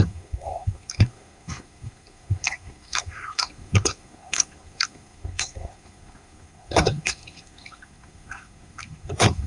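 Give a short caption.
Close-up mouth sounds of a person eating rice and curry by hand: soft chewing with many short, wet clicks and lip smacks.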